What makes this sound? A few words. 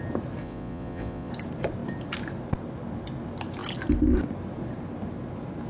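toasting seaweed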